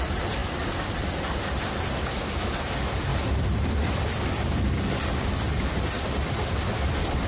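Steady rain falling, with a few sharp ticks of drops striking close by. A low rumble of thunder swells from about three seconds in and eases off by about six.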